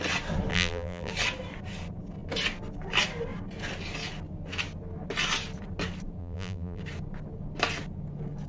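Steel spoon stirring diced tomato and onion in a plastic tray: irregular scrapes and taps of the spoon against the tray as the vegetables and spices are mixed.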